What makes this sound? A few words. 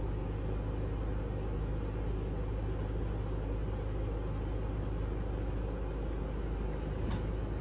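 forklift engine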